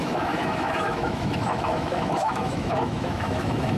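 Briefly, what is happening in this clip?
Heavy diesel forestry machine running under load while it drags a spiked-disc trencher whose steel discs tear through soil and roots, with scattered knocks and rattles over the steady engine noise.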